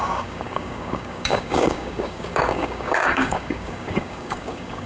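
Metal chopsticks and spoon tapping and clicking against small ceramic side dishes, a scattering of short sharp clicks, with chewing and mouth sounds from eating.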